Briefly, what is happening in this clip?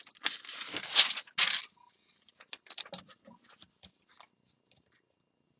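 Paper page of a spiral notebook being turned by hand.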